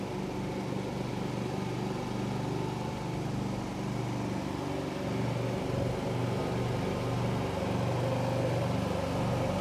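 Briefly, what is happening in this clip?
Predator 9500 inverter generator engine running at a steady speed.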